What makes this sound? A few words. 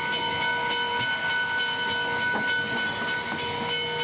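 steam locomotive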